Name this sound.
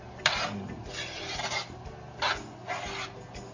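stirring spoon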